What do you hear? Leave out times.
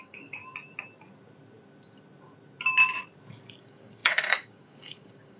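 Steel spoon stirring milk and curd in a glass bowl, clinking against the glass.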